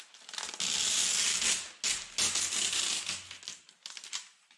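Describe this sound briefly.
Tint film crackling and tearing as it is peeled off a car's door window glass, in repeated bursts with short pauses.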